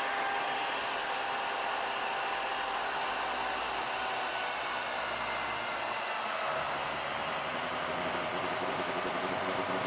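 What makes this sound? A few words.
chainsaw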